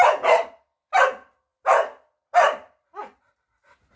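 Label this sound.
dog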